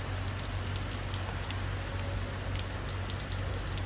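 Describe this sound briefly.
Steady rain falling, an even hiss with scattered drops ticking close by, over a steady low hum. A few sharper knocks stand out.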